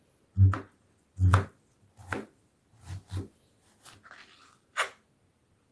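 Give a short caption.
Kitchen knife slicing a peeled zucchini lengthwise into thin strips on a plastic cutting board: a series of separate knocks as the blade cuts through and meets the board.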